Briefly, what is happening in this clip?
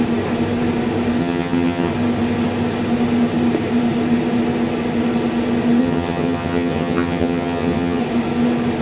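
Bravida hydraulic elevator running during a ride: a steady hum with one clear low tone.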